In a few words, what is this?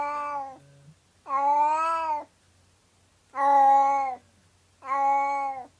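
cat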